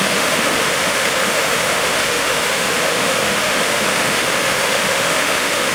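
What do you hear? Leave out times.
Airbus H145 D3 helicopter running on the ground, its twin turboshaft engines and five-bladed rotor giving a steady rush with a faint high turbine whine.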